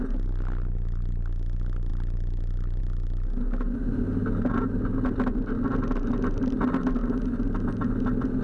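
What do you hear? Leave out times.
ATV engine running loud and steady while riding a dirt trail.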